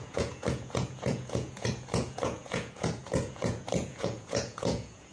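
A hand beating thick idli batter of ground rice and urad dal in a stainless steel vessel, mixing in the salt: a steady rhythm of wet slaps, about three a second, that stops about five seconds in.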